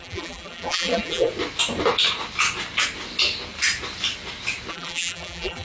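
Close-up eating sounds: wet chewing and lip smacks, a string of short sharp clicks at irregular intervals, about one or two a second.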